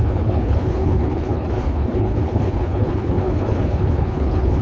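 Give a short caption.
City bus driving, heard from a seat inside the passenger cabin: a steady low rumble of engine and road noise with a faint hum over it.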